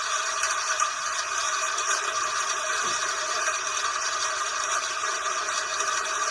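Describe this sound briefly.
Steady rain falling: an even, dense hiss with fine crackle, with no thunder.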